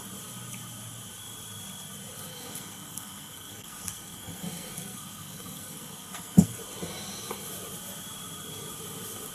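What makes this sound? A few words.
fly tying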